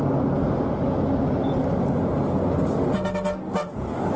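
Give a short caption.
NPM intercity coach driving by on a highway.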